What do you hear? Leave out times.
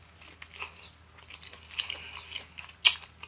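A person biting and chewing corn on the cob: a run of small crunches and mouth clicks.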